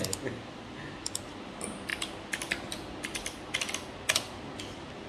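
Typing on a computer keyboard: irregular key clicks, some in quick runs of several presses, with pauses between.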